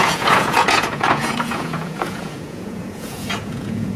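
A few sharp plastic clicks and knocks in the first second or so as a Power Team Elite 1:18 scale plastic toy Humvee is handled and its small plastic door clicked open.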